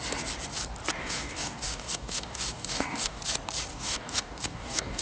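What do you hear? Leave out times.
A toothbrush scrubbing a small, thin, corroded metal find held in the fingers.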